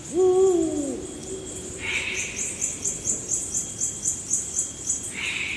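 Eurasian eagle-owl giving a single low hoot of about a second, rising then falling in pitch, starting just after the beginning. Crickets and other insects chirp throughout, with a high rhythmic chirping of about four pulses a second after the first two seconds and short buzzing bursts about 2 and 5.3 seconds in.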